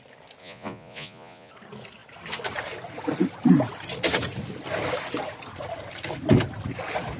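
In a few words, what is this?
pouring liquid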